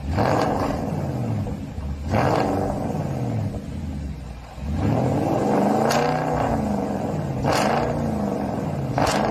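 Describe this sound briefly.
Porsche 958 Cayenne S engine revved through a valved cat-back exhaust with dual quad tips, exhaust valves open.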